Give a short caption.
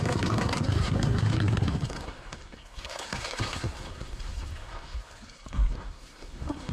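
Mercury outboard motor running at speed, driving an inflatable boat, with water rushing along the hull.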